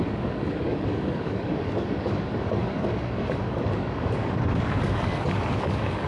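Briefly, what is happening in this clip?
BNSF freight train cars rolling past on the rails.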